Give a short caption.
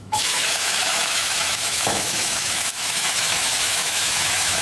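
A few light knocks.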